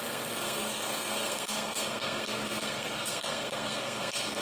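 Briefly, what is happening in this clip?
Light clicks and knocks of small metal parts and tools being handled and set down on a wooden work table.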